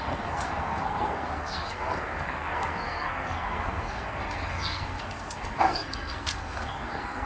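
Small birds chirp briefly now and then over a steady background hiss, with light clicks of dogs' claws on brick pavers. A brief louder sound comes about five and a half seconds in.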